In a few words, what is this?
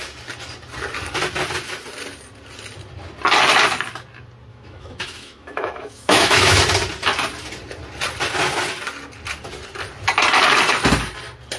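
coin pusher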